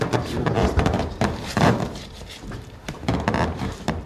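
Irregular knocks and thuds from a carbon-fibre leg brace and sneakers as the wearer is lowered onto his feet, loudest about two seconds in.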